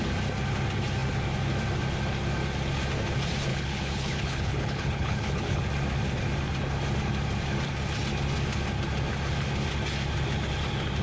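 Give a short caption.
Vehicle engine running steadily while driving, a low, even hum with a steady rushing noise over it.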